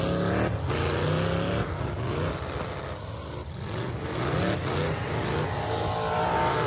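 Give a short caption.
Several demolition derby cars' V8 engines revving up and down as the cars drive slowly past one after another. The sound comes in several swells.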